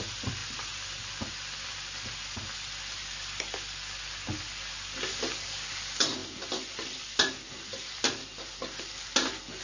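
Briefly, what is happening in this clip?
Chopped vegetables sizzling in a nonstick wok, with a spatula scraping and knocking against the pan as they are stir-fried.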